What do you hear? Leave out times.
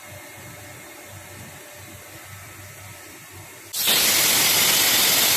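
Wire metal-spray gun spraying aluminium bronze onto a shaft turning in a lathe.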